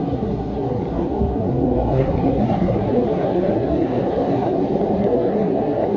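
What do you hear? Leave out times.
Steady rush of big surf breaking on a sandy beach, dulled by wind buffeting the microphone.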